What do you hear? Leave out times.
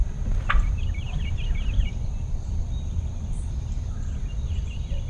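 Wild turkeys calling in the distance.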